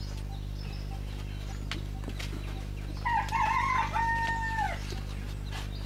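A rooster crows once, faintly, about three seconds in. The crow ends in a held note that drops at the end, over a steady low hum.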